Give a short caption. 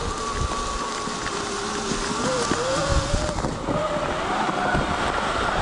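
Sur-Ron electric dirt bike riding.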